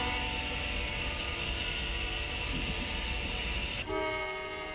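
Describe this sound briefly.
Freight train's diesel locomotive horn sounding as the train passes.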